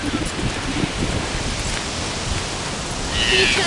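Wind rumbling on a handheld camera's microphone outdoors, with faint voices in the background. A brief high-pitched sound comes near the end.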